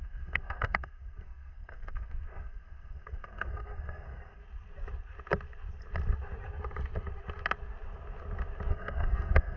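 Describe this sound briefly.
Mountain bike riding down a dirt singletrack: wind rumbles on the camera microphone while the bike rattles and clatters over the trail's stones and bumps.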